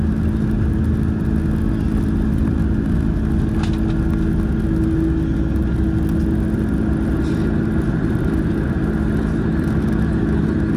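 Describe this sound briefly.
Airliner's turbofan jet engines at takeoff thrust, heard inside the cabin over the wing: a loud, steady rumble with a steady low hum as the plane lifts off and climbs.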